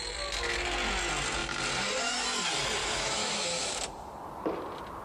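A long creaking, grinding sound with pitches sliding up and down, which stops abruptly near the end, followed by a sharp knock.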